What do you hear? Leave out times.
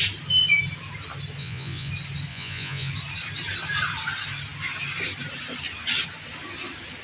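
Background insect sound.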